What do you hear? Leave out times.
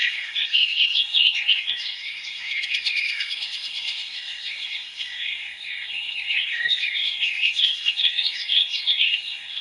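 Many small birds chirping and twittering together, a continuous stream of short overlapping high calls.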